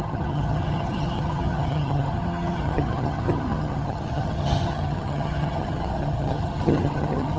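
Busy warehouse-store ambience: a steady low rumble of shopping trolleys rolling over the concrete floor, with crowd chatter in the background and a few short knocks.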